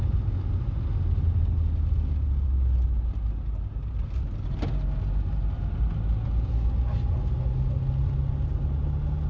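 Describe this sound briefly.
Car engine and road noise heard from inside the cabin while driving, with a steady low rumble.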